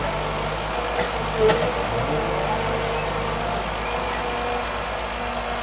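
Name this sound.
forestry harvester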